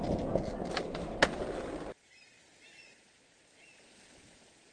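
Skateboard wheels rolling over hard ground, with a couple of sharp clacks from the board, cutting off abruptly about one and a half seconds in. Quiet outdoor ambience with faint bird chirps follows.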